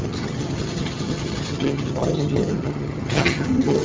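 Low, indistinct voices of people talking, with a single short knock about three and a half seconds in.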